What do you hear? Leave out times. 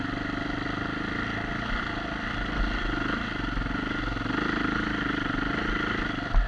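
Husqvarna TE 610E enduro motorcycle's single-cylinder four-stroke engine running under way.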